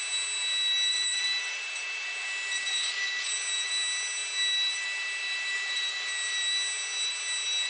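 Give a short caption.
Trend cordless palm router running with a steady high whine as its bit cuts a shallow recess into a wooden tabletop, with a dust extractor drawing through a hose alongside.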